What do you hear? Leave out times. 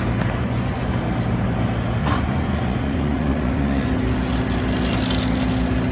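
Steady low mechanical hum of an idling vehicle engine, with a few short gull calls over it.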